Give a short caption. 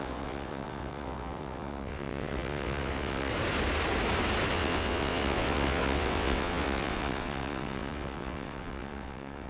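E956 ALFA-X test Shinkansen passing at high speed: a loud rush of air and wheels.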